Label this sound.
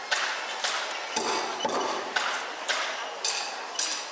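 percussion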